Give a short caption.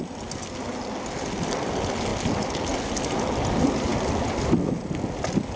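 Bicycle riding over pavement: a steady, rough rolling noise of the tyres on the road and the bike over the surface, with occasional sharp clicks and knocks from bumps.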